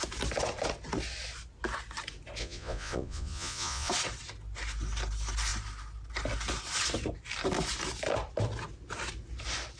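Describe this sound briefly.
Sheets of 15 × 15 cm designer-series paper rustling and sliding against one another as they are leafed through by hand, in short irregular rustles with a few louder flicks.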